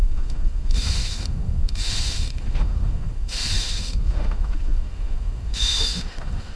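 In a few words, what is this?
fishing reel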